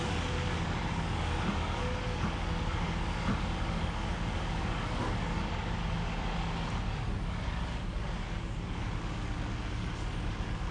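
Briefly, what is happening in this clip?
2013 Cat 349E L excavator's diesel engine running steadily.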